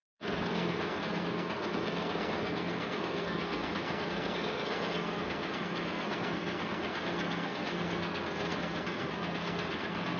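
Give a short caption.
BIG BITE tub grinder grinding round hay bales, its mill running as a steady mechanical roar together with the John Deere tractor's diesel engine under load.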